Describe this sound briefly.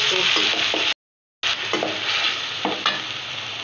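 Grated onion with garlic and green chilli sizzling in hot oil and ghee in a steel kadhai, stirred with a perforated steel skimmer that scrapes and clicks against the pan now and then.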